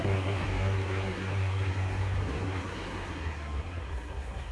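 Class 143 Pacer diesel multiple unit passing close by, its diesel engine running with a steady low drone and rail noise that slowly fade as it pulls away.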